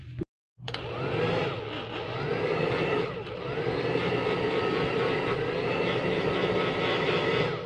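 Hand-held electric blower running steadily as it dries a sheet of wet printed paper. It starts about half a second in, after a brief silence, and its pitch sweeps up and down as it is moved back and forth.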